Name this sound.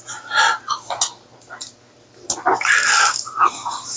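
cable plug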